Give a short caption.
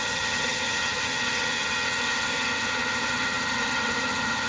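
Hurco VMX42i CNC vertical machining center milling a metal part: a steady high-pitched whine of the spindle and cutter with a constant machining tone.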